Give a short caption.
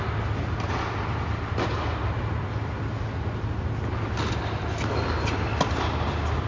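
Tennis balls struck by rackets and bouncing on an indoor hard court.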